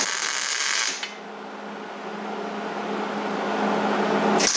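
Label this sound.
welder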